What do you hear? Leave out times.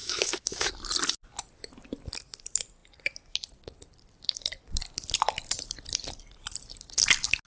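Close-miked biting and chewing of gummy jelly candy: dense clusters of crackly, wet clicks that come and go, with a few short pauses between bites.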